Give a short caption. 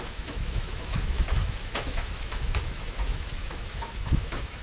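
Firewood burning under a kettle and a pot, with scattered crackles and pops, against the steady patter of rain.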